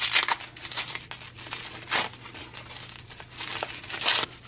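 Tissue paper crinkling and rustling as it is unwrapped by hand, in irregular bursts, the loudest shortly after the start, once at about two seconds and a longer stretch near the end.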